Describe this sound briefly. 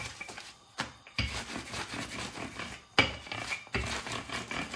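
Kitchen utensils knocking and clattering on hard surfaces.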